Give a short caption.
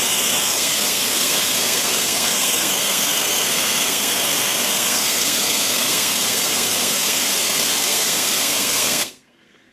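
White noise played through an Edifier D12 Bluetooth speaker: a loud, steady hiss. Its tone shifts several times as the front grille is held in front of the drivers and taken away again, showing how the grille colours the speaker's sound.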